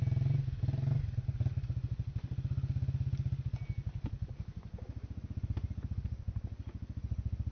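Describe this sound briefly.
Single-cylinder dirt bike engine running at low revs with a rapid, even chug as it crawls over steep mud and loose ground.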